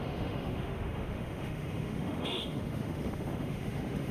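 Wind rushing over a phone microphone on a moving motorcycle, mixed with the bike's running engine. A brief high-pitched tone sounds about halfway through.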